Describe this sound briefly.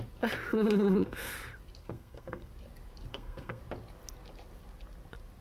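Beagle lapping milk from a small plastic cup: a run of irregular wet tongue clicks and slurps.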